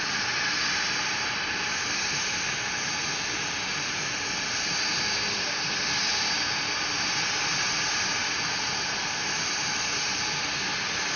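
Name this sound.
jet aircraft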